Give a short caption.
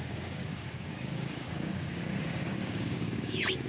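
Street traffic, mostly motorcycle and car engines passing at a steady level.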